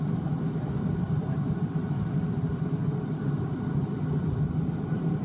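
Cabin noise of a Dash 8-400 on final approach with the landing gear down: the steady drone of its Pratt & Whitney PW150A turboprops and six-bladed propellers over a constant rush of airflow.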